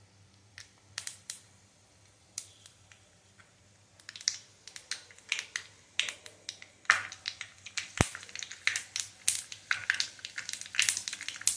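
Mustard seeds popping in hot coconut oil as they splutter for a tempering: scattered sharp pops at first, coming faster and louder through the second half.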